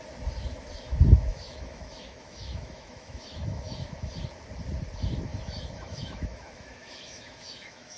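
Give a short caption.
Outdoor food-preparation sounds: peeled onions sloshed and rubbed by hand in a metal bowl of water, with scattered knocks on the wooden table.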